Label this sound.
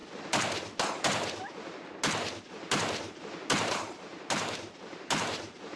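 rifle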